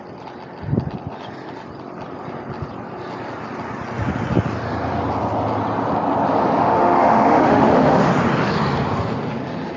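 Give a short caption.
A pickup truck passes in the oncoming lane.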